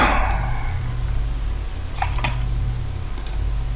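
A few sharp computer mouse clicks on a desk, two of them close together a little past two seconds in, over a steady low hum.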